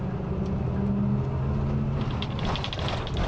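Highway coach's diesel engine pulling under acceleration, heard from inside the passenger cabin, with its low note rising slightly partway through. From about two and a half seconds in, a fast, even ticking joins it.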